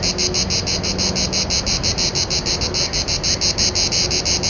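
Cricket chirping steadily in a fast, even rhythm of about seven chirps a second, faint and high-pitched.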